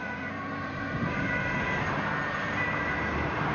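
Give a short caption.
Ambulance two-tone siren alternating between two pitches.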